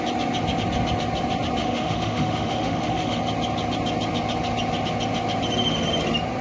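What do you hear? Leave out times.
Rollback tow truck's engine running under hydraulic load with a steady whine while the winch pulls a non-running car up the tilted bed.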